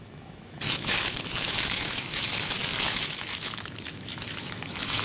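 Paper wrapper and napkin being handled and crumpled at a table, a busy crinkling rustle full of small crackles that starts about a second in.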